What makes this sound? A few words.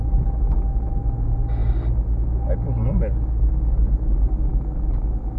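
car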